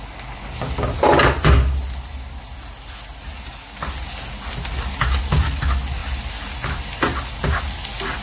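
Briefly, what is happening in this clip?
Plastic spatula stirring and scraping mashed sweet potato around a non-stick frying pan, over a soft sizzle of the mash frying in oil.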